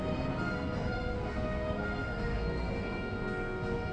neoscenes: 333 bus stop with sax